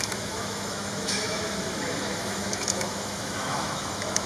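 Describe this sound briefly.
Steady low mechanical hum of a large gym hall, with faint background voices and a few scattered sharp clinks of weight-machine metal.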